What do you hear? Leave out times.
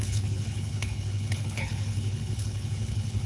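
Steady low hum with a few faint, light clicks.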